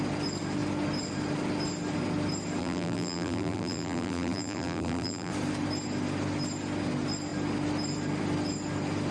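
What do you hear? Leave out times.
Wood pellet production line machinery running steadily.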